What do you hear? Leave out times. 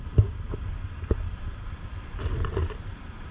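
Wind rumbling steadily on the microphone with a constant hiss, as the hiker walks through the scrub.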